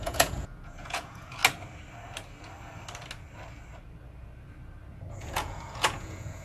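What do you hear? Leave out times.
Bang & Olufsen VX5000 VHS video recorder's tape mechanism at work.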